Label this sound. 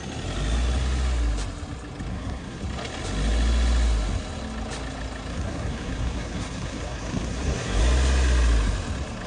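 SUV engine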